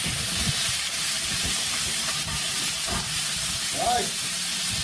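Chicken pieces frying in hot oil in a cast iron wok, a steady sizzle, with scattered knocks and scrapes of utensils against the pans.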